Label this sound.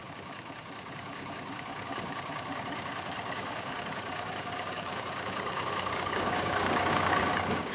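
vehicle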